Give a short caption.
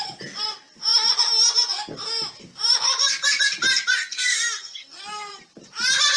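A baby's belly laughter, coming in several fits of rapid, high-pitched pulses with short breaks between them.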